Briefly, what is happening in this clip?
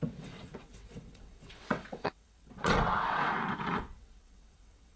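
Sharp knocks and clatter of a wooden strip being handled and set against the fence of a sliding compound miter saw, with a brief scrape.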